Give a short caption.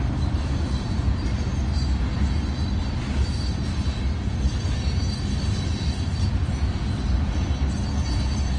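Freight train of grain hopper cars rolling past, a steady loud rumble of steel wheels on the rails with brief high wheel squeals now and then.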